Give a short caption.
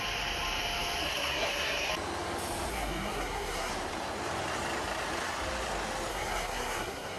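Plasser & Theurer 08-16 GS/UM tamping machine at work, its diesel engine and hydraulics running steadily with faint shifting whines.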